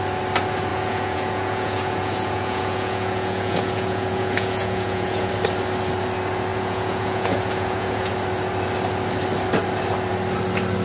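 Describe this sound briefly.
A steady hum holding several unchanging tones.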